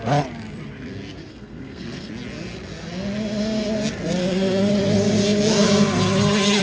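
Small dirt bike engines on a race course: one is briefly loud right at the start, then another engine comes in about three seconds in and grows louder, holding a fairly steady pitch to the end.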